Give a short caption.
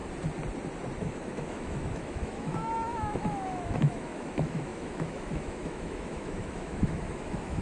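Steady rush of river water pouring over a low weir, with gusts of wind buffeting the microphone.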